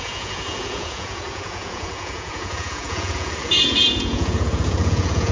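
Benelli 302S parallel-twin motorcycle engine running as the bike rides along at low speed, getting louder in the second half as it picks up. About two-thirds of the way through comes a short, high horn toot.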